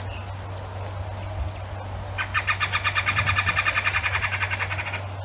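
A bird calling in one rapid rattling run of about ten notes a second, lasting nearly three seconds, over faint background noise.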